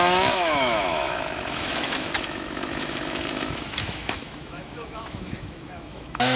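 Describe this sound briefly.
Chainsaw engine running hard and revving up and down over and over as it cuts.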